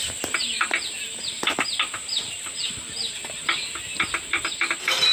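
Small birds chirping over and over in short falling chirps. Scattered sharp metallic clicks and taps come from the diesel engine's valve rocker arms as they are rocked by hand to check valve clearance.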